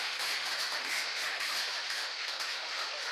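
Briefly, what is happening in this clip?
A small group of people applauding with steady, dense clapping.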